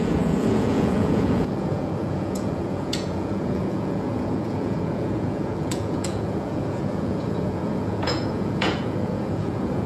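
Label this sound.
forging hammer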